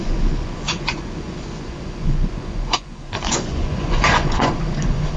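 Pages of a paper book being turned and handled: a few faint, scattered clicks and rustles.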